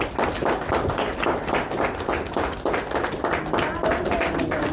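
Congregation applauding, sharp hand claps coming about five a second without a break.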